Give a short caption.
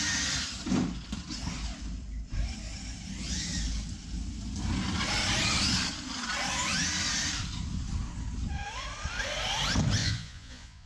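Large-scale RC car driving hard, its motor and drivetrain whining up and down in pitch as it speeds up and slows again and again, over the noise of its tyres on the ground.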